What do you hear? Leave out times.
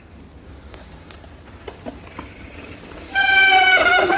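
Mountain-bike disc brakes squealing as riders brake.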